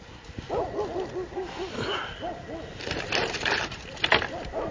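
Several distant dogs barking in quick runs of short barks. A small fire of dry ringal bamboo twigs crackles, most noticeably a little past the middle.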